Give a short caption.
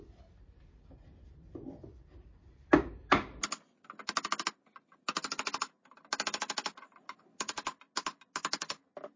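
Mallet blows on a piece of wood held against a cast-iron school desk's seat hinge.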